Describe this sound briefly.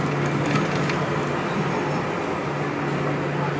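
Preserved vintage tram running at a steady speed, heard from inside the car.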